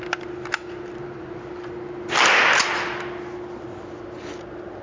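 Sig SG rifle being handled before firing: a few light clicks, then a loud half-second scraping rush that ends in a sharp clack, with a steady hum underneath.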